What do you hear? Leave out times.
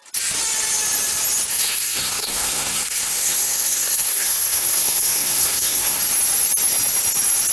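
Angle grinder with an abrasive disc grinding the face of a steel plate cut from an old saw blade.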